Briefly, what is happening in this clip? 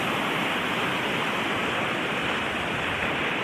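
Steady rushing noise of surf breaking on a sandy beach.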